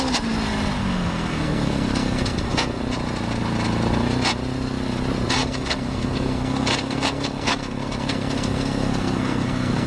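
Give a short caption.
Suzuki RF600 motorcycle engine driving an off-road buggy, heard from on board.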